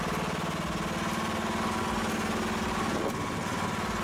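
Small carbureted engine of a Chinese mini excavator idling steadily.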